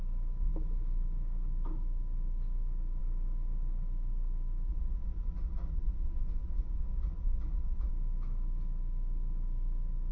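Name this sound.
room hum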